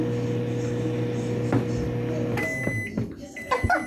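Microwave oven running with a steady electrical hum that stops about two and a half seconds in, followed by its short high beeps at the end of the cycle and a sharp click.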